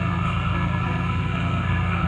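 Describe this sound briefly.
Steady machinery drone from a moored fishing boat's engine: a low hum with a higher whine laid over it.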